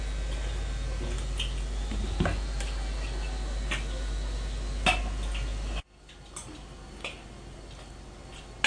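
Metal spoons clinking and scraping against ceramic bowls as people eat: scattered light clicks over a low steady hum, which cuts out abruptly about five and a half seconds in.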